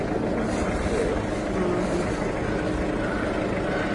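Wind rumbling steadily on a phone's microphone outdoors, with faint voices behind it.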